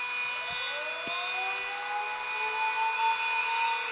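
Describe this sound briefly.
Two outdoor warning sirens.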